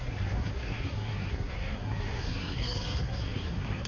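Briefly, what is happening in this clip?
Birds calling over open water.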